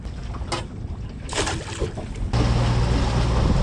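Water splashing and dripping as an empty crab drop net is hauled up beside a small aluminium boat. About two and a half seconds in, the boat's motor cuts in suddenly and runs steadily, with wind and water rushing past.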